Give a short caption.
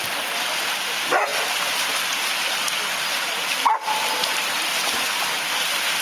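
Steady rush of water pouring over a small weir into a shallow stream.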